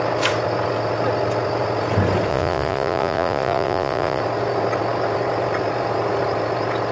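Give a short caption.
A steady machine drone, like an engine idling, runs throughout.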